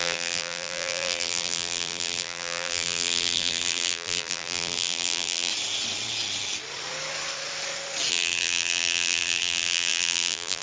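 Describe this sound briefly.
Angle grinder with a cutting disc cutting through a steel rod.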